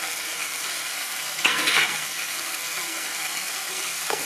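Yardlong beans and potatoes frying in a steel kadhai with a steady sizzle. A short louder burst of noise comes about one and a half seconds in, and a single click near the end.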